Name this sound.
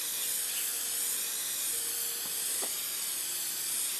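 aerosol spray can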